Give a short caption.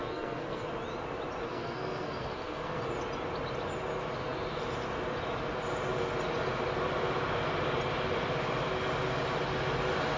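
A train approaching on the line, a steady hum with a held engine-like tone growing slowly louder as it nears. Birds chirp in the background.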